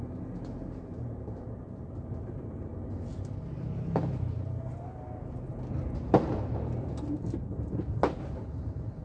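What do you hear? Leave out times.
Steady low rumble of a vehicle moving along a street, broken by several sharp firecracker bangs.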